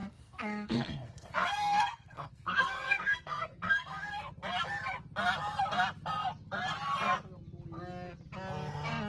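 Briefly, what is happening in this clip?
Domestic geese honking.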